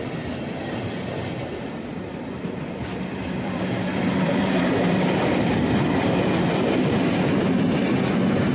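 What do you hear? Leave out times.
Locomotive-hauled passenger train with an electric locomotive.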